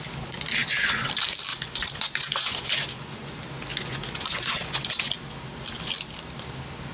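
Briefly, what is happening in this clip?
Baseball cards and their packaging handled close to the microphone: two bursts of papery crackling and rustling with sharp clicks.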